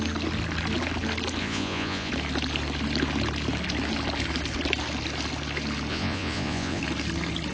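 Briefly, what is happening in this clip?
Running water splashing steadily, an even rush dotted with small splashes.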